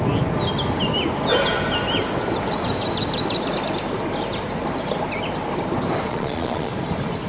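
Small birds singing, with short chirps and a quick trill, over a steady low rumble that grows quieter near the end.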